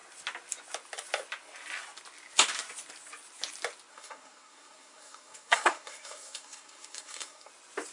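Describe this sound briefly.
Electrical cords being handled and untangled over the tester's metal front panel: irregular clicks, taps and rustles as cables and plugs knock and drag about, the sharpest a few times through.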